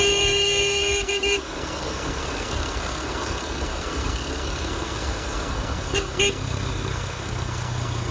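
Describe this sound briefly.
Motorcycle running steadily on the road, heard from the rider's seat as a continuous low rumble.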